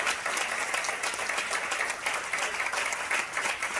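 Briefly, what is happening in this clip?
Audience applauding: many people clapping in a dense, steady wash of claps.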